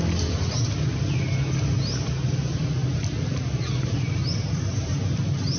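A steady low rumble like engine or traffic noise, with short high chirps that sweep up or down in pitch, repeating roughly every half second to a second.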